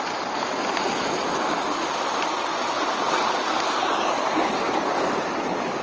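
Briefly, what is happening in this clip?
Small waves washing in the harbour.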